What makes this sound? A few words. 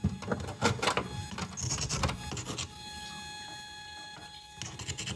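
hand sanding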